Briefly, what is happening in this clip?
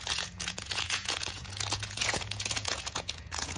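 A Magic: The Gathering booster pack's foil wrapper being torn open and crinkled by hand.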